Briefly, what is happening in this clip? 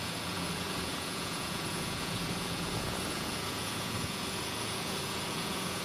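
Lincoln Town Car stretch limousine's V8 engine idling steadily, an even low hum under steady hiss.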